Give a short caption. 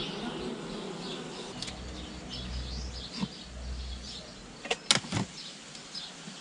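Honeybees buzzing steadily around open wooden hives, broken by a few sharp knocks as the hive is worked.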